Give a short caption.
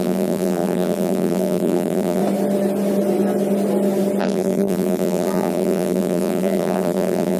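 A steady low electrical hum, with a few faint taps.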